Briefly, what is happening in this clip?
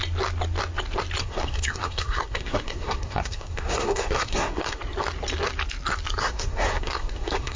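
Close-miked chewing and crunching of spicy chicken feet, a dense run of sharp clicks and crackles from bitten skin and cartilage that keeps up without pause.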